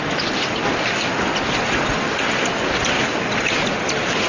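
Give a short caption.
Steady hubbub of a crowd of visitors inside a large, echoing stone church, with scattered small clicks and knocks through it.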